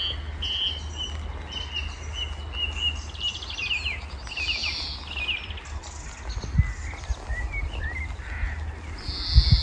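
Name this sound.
train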